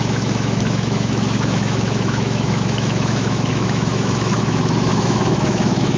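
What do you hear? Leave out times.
Small motorboat's engine running steadily at cruising speed, with water rushing along the hull.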